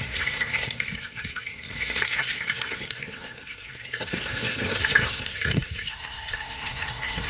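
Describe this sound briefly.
Hot oil sizzling and crackling in a cast-iron kazan as lamb fat-tail fat renders in it. It is an even hiss with many small pops.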